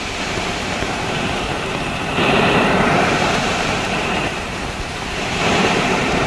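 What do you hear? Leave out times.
Sea surf washing in on the film soundtrack.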